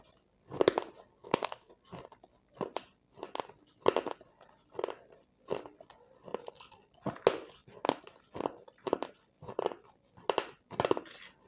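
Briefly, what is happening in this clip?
A person chewing baked clay crumbles and clay powder.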